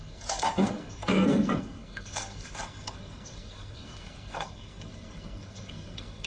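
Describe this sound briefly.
Kitchenware being handled: scattered clinks and knocks of dishes, pans and cutlery, some with a short ring.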